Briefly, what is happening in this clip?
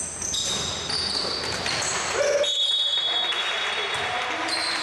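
Basketball bouncing on a gym floor, with sneakers squeaking and players' voices echoing in a large sports hall during live play.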